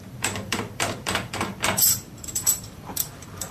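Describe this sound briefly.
Irregular metallic clicks and clinks of steel hand tools being handled: a drill bit being fitted into a milling machine's collet chuck and spanners used to tighten it. The machine's motor is not running.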